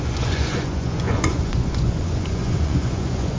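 Onions being stirred in a stainless steel sauté pan with a spatula: a few faint light clicks and scrapes over a low steady hum.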